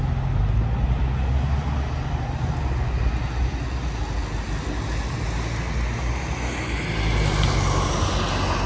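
Low, steady engine rumble from distant vehicles, growing louder for a couple of seconds near the end.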